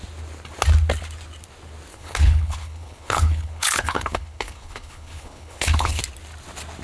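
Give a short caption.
Axe splitting firewood on a chopping block.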